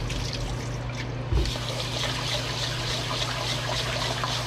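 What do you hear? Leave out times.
Kitchen faucet running into a rice cooker pot as rice is swirled and rinsed by hand, the cloudy rinse water splashing out into a stainless steel sink.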